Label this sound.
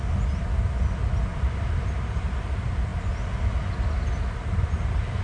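ambient rumble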